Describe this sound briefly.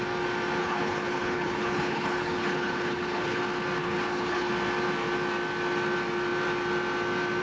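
Miniature railway locomotive's engine running steadily under load, heard from the cab.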